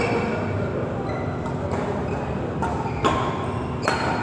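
Badminton rally: a shuttlecock hit back and forth, several sharp cracks from the racket strings, the two loudest about three and four seconds in, with a brief high ping after the strike.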